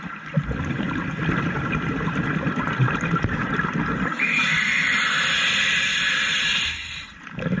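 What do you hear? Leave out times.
Scuba diver breathing through a regulator underwater.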